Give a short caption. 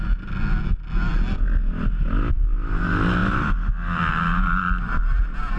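Motocross bike engine, heard from on the bike, running hard under race throttle; its note rises and falls over and over as the rider accelerates and backs off, with a few brief dips when the throttle is shut.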